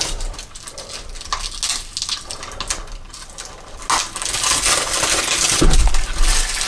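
Clear plastic shrink wrap being picked at and peeled off a DVD case: scattered sharp ticks, then dense crinkling and tearing of the film in the second half. A dull knock comes about five and a half seconds in.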